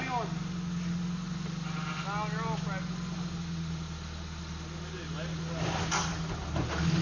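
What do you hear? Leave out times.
Off-road vehicle engine revved repeatedly, its pitch rising and falling in quick surges.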